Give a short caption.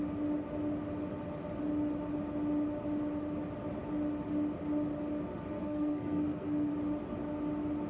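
Tram running between stops, heard from inside the car: an even rumble of running noise with a steady electric hum that flutters slightly.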